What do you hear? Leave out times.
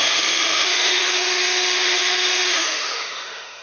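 Electric hand mixer beating cream cheese and sugar.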